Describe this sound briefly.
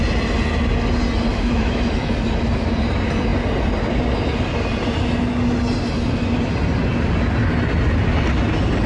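Freight train passing at track speed.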